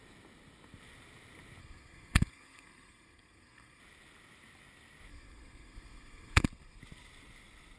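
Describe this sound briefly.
Kayak paddling on calm sea water: a quiet steady wash of water and paddle splashes.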